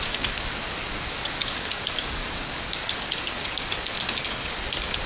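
Typing on a computer keyboard: sharp key clicks in short, irregular runs, with brief pauses between them.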